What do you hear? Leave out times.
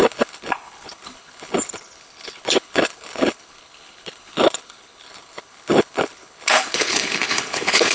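Gould's wild turkey toms fighting at a water hole.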